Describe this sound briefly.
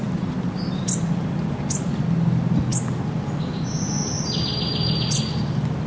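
Birds calling.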